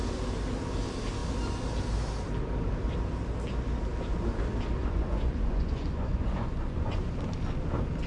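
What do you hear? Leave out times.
Blue Line subway train in the underground station.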